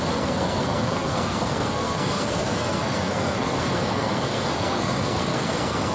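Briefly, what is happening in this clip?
Rough sea surf breaking and washing, with wind buffeting the microphone: a steady rush of noise.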